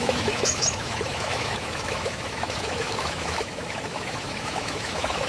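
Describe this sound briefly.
Shallow stream rushing steadily over rocks, with small birds chirping on and off above it in quick, high runs of notes.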